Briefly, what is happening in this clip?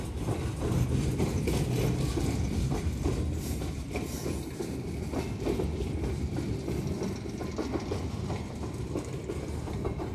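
Loaded freight cars rolling past on the rails: a steady low rumble of wheels, with repeated clicks and knocks as the wheels cross rail joints.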